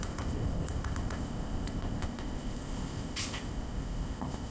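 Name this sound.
plastic bag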